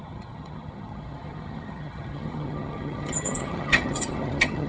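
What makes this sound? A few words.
vehicle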